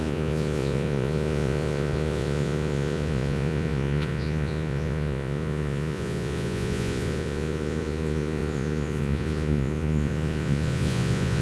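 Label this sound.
ship engine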